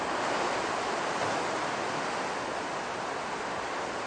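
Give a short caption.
Sea surf washing against a rocky shore, a steady rushing.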